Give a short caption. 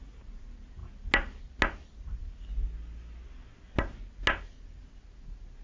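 Tok sen wooden mallet striking a wooden peg held against the shoulder and neck.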